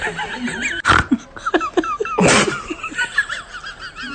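A cat sneezing twice, a short sharp sneeze about a second in and a longer one about halfway through, over a thin wavering whistle-like tone.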